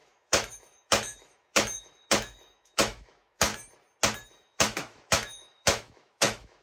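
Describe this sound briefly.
Gunshots from a semi-automatic firearm fired at a steady pace.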